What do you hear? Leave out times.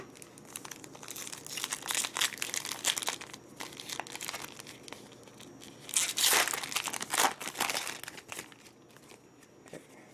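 Foil booster pack wrapper crinkling as it is handled.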